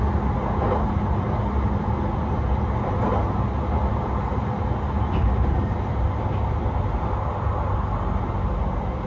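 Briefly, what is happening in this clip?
JR East E721-series electric train running on the rails, heard from inside the car: a steady rumble of wheels and running noise.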